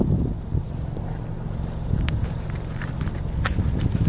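Steady low wind rumble on the microphone, with a few sharp footsteps on the gravel shoulder in the second half.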